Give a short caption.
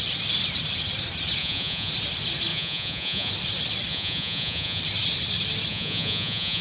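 A dense, steady, high-pitched chorus of many calling animals, starting suddenly and holding unchanged.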